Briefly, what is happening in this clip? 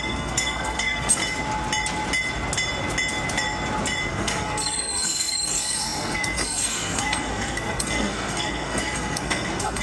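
A pair of Providence & Worcester diesel locomotives running light past the platform, with engine noise, a steady high whine and a regular run of clicks from the wheels over the rail joints.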